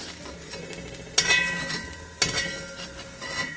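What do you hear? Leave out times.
A long metal spoon scraping and clinking against a large aluminium pot as browned onions are scooped out, with about six sharp strikes that leave the pot ringing. Oil sizzles faintly underneath.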